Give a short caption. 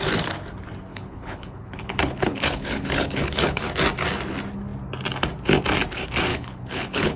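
Bread knife sawing back and forth through the crisp crust of a baked sourdough campagne loaf, in several runs of quick crackly strokes with short pauses between slices.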